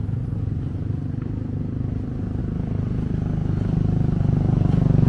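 A vehicle engine running with a rapid, even pulse, getting louder through the second half.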